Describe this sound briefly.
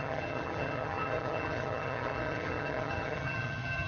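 Diesel locomotive air horn sounding a chord: a short blast.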